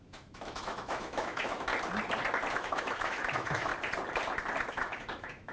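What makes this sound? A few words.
audience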